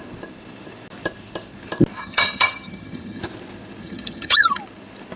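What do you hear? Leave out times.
Forks tapping and scraping on a ceramic plate and peeled boiled eggs.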